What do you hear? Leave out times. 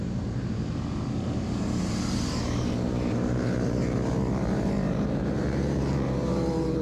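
Motorcycles riding through a bend and passing one after another, about four passes, their engines revving with the pitch rising and dropping as they accelerate and shift.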